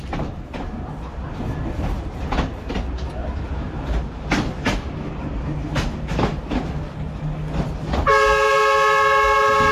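A rail vehicle running with a low rumble and irregular clicks of wheels over rail joints. About eight and a half seconds in, a loud horn sounds a steady chord of several pitches and is held for about three seconds.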